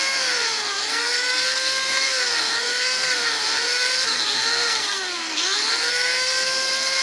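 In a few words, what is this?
angle grinder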